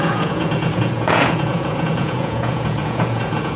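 A steady low mechanical hum, with one sharp knock about a second in.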